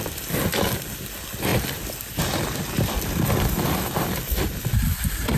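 Rib racks being pushed upright into a bed of hot charcoal and ash: a handful of sharp clicks and crunches of coals and grit shifting, over a faint steady hiss.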